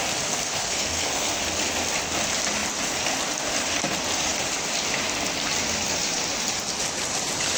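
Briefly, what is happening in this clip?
Heavy rain falling on standing water over a paved courtyard, a steady, even hiss of drops splashing.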